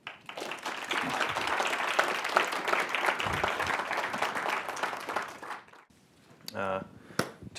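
Audience applauding, which dies away about five and a half seconds in.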